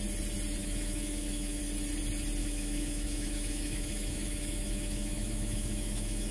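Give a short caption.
A fishing boat's engine running steadily: a constant hum over a hiss.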